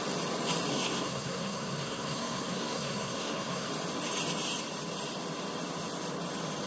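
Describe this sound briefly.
Sandblaster gun firing abrasive at the frame of a manual potato chipper inside a blast cabinet: a steady, even hiss of air and grit.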